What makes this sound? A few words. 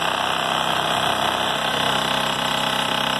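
demolition hammer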